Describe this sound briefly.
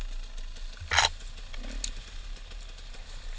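Dirt bike engine running along an enduro trail, rising and falling with the throttle, picked up by a camera mounted on the bike with a heavy low rumble.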